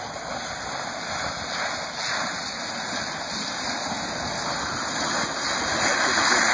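Steady rushing, splashing noise of a golf cart's tyres churning through water and mud in a waterlogged ditch. It grows louder as the cart comes closer and cuts off suddenly near the end.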